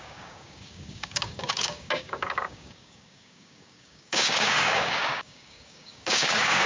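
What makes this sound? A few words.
rifle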